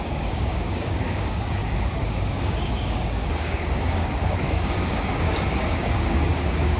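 Steady low rumble of a road vehicle on the move, with road and engine noise.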